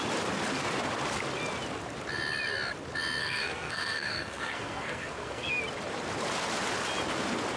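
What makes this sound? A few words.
waves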